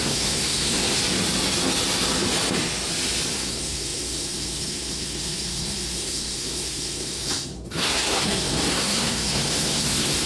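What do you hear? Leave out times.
Hypertherm plasma cutter's torch cutting sheet metal on a CNC table.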